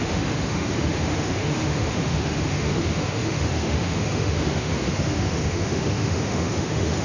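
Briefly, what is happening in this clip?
Loud, steady rush of river water cascading over boulders in a small waterfall, heard at close range.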